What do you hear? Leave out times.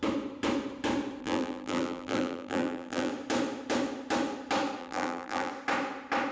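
Hammer blows.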